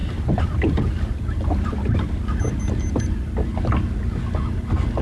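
Wind rumbling on the microphone and water lapping at a small boat on open water, with scattered small clicks and knocks from the fishing gear and hull. About two and a half seconds in come four quick, faint high beeps.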